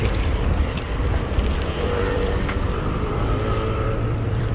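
Street traffic: a motor vehicle's engine running with a steady low rumble, a steady tone joining in about two seconds in.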